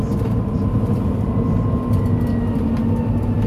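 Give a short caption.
Volvo B9TL double-decker bus heard from a passenger seat, its diesel engine and driveline running steadily at road speed. The engine note dips and climbs again a few times, with a thin whine rising alongside it as the bus pulls through the gears.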